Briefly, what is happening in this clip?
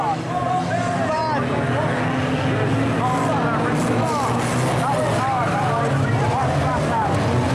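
Engines of several banger racing cars running and revving together, their notes rising and falling, with noisy spectators talking close by.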